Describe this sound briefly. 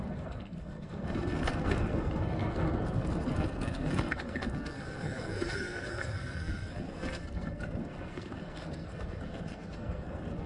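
Fatbike riding over a dirt forest trail: the fat tyres rolling over the ground and the bike rattling and knocking over bumps and roots, with a few harder jolts.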